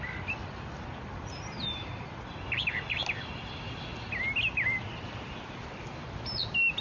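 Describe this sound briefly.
Small birds chirping and calling intermittently in short, high chirps, over a faint steady outdoor background.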